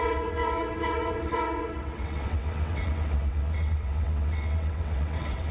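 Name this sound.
locomotive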